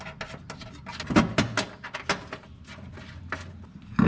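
A run of sharp metal clicks and knocks from hand work on a car's front suspension, then one heavy thump near the end as a wheel and tyre is set onto the hub.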